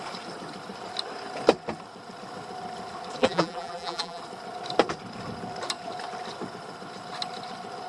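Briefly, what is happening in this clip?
A lure cast from a spinning rod.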